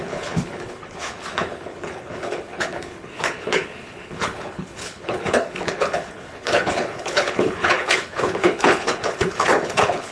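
Cardboard box being opened by hand: fingers scratching and prying at the top flap, with papery scrapes, rustles and small clicks, getting busier and louder in the last few seconds.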